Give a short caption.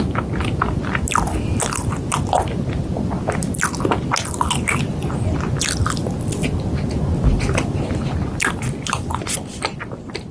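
Close-miked eating sounds of soft chocolate cream cake and strawberry: chewing with many sharp, wet mouth clicks and smacks.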